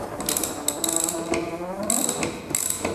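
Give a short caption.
Socket ratchet clicking in repeated short back-and-forth strokes as a 9/16 bolt clamping a lawn tractor's steering-shaft sleeve is loosened.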